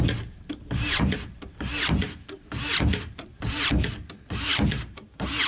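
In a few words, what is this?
brad nailer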